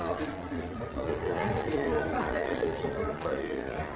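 Indistinct conversation: several people talking over one another, too mixed to make out the words.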